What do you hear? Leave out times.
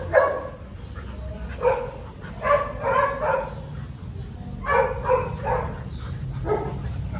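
Golden retrievers barking during rough play, short sharp barks coming in quick clusters with pauses between.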